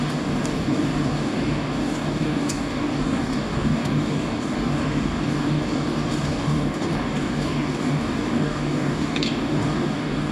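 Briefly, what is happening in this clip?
Food sizzling in the steel inner pot of an electric pressure cooker on sauté while rice is tipped in and stirred with a steel ladle.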